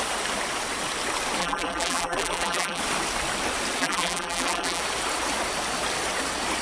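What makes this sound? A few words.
creek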